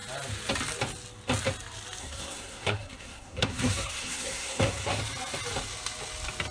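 Whole fish sizzling in the hot grill pan of a Ninja Foodi XL grill while wooden spatulas scrape and knock against the pan, turning the fish over partway through cooking.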